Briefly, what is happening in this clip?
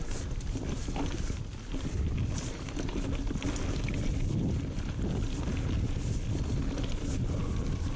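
Wind rushing over an action camera's microphone as a Specialized Crave SL single-speed mountain bike rides fast down dirt singletrack. The knobby tyres rumble over the ground, with frequent small clicks and rattles from the bike as it runs over roots and rocks.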